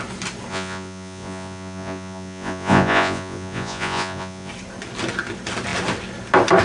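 Flat IDE ribbon cables being pulled off their motherboard connectors and drawn out of a metal computer case: scattered rustles and plastic clicks, with a pair of sharper knocks near the end.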